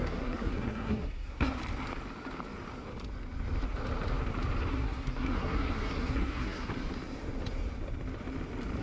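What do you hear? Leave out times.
Mountain bike descending a dirt trail at speed.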